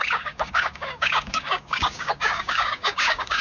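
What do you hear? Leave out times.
Chukar partridge calling.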